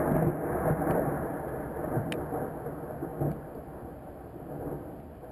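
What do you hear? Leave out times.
A long roll of thunder with rain falling.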